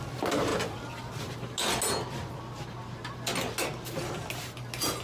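Metal clicks and clanks of a wire animal cage door being handled and latched: about half a dozen sharp knocks spread over a few seconds, the loudest pair close together about two seconds in.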